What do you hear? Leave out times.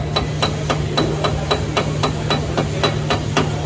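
Chipping hammer striking a slag-covered weld bead to knock the slag off.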